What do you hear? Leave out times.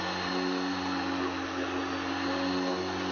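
Harbor Freight dual-action polisher running continuously with a four-inch foam pad, compounding scratches out of a coated car fender.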